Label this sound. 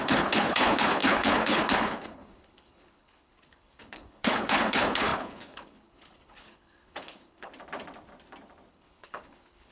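impact driver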